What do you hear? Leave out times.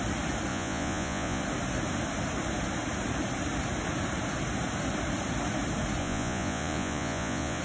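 Water pouring over a concrete dam spillway and weir gates into a churning pool below: a steady rush of whitewater.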